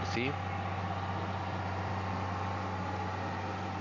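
A steady, even hum under the race commentary, with a short bit of the commentator's voice at the very start.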